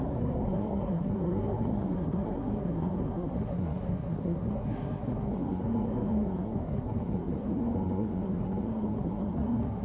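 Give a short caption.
Car driving along a road, heard from inside the cabin: a steady low rumble of engine and tyres as the car speeds up, its engine note shifting in steps.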